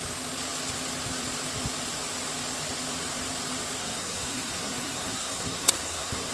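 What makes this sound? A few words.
motor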